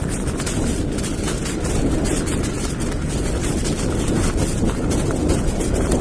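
Steady low rumble of wind buffeting the microphone while moving along an outdoor trail.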